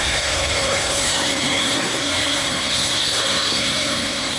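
Handheld angle grinder running under load, its disc cutting along the edge of a rectangular hole in a wooden table top: a steady motor whine under loud cutting noise.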